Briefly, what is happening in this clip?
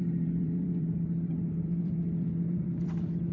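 Electric trolling motor on a bass boat humming steadily at one constant pitch.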